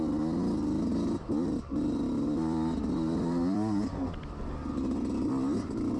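Dirt bike engine revving up and down as the rider works the throttle over uneven trail, with brief drops where the throttle is rolled off about one and a half seconds in and again just before the halfway mark.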